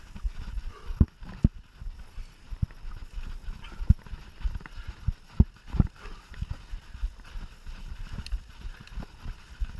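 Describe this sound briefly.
Mountain bike ridden hard over a rough cross-country trail: a continuous run of irregular knocks, thumps and rattles from the bike jolting over bumps, over a low rumble.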